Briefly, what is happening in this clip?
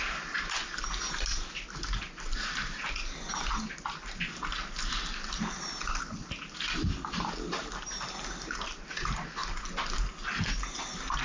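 A dog making faint mouth sounds: irregular wet clicks of licking or chewing, with a few short, high, faint whimpers.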